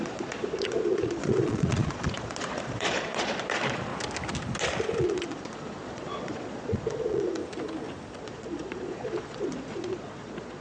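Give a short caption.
Domestic pigeons cooing over and over.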